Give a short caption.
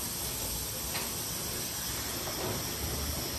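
Western Maryland 1309, a 2-6-6-2 articulated steam locomotive, hissing steam steadily as it creeps forward with its tender and coach, with a few scattered knocks and clanks.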